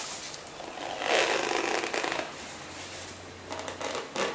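Zipper on a padded fabric singing-bowl case being worked, a rasping pull about a second in, followed by a run of light clicks and scrapes of the case being handled near the end.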